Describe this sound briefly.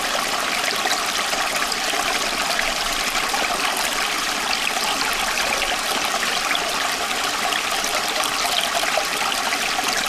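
Steady rushing water like a flowing stream, an even hiss with no breaks.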